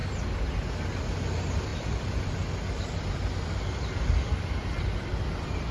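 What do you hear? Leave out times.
Steady outdoor background noise: an even low rumble with a faint hiss above it, with no single event standing out.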